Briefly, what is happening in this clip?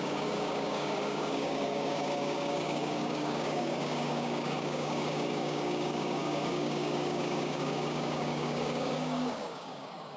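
Wood-Mizer LX55 portable band sawmill's engine running steadily.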